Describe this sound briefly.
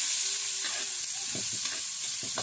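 Tomatoes, garlic, onion and ginger sizzling in hot oil in a metal wok (kawali). A spatula stirs them, scraping and clicking irregularly against the pan over the steady hiss of the frying.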